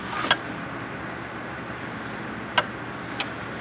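Steady background room noise during a pause in a lecture, broken by three short clicks: one about half a second in and two more near the end.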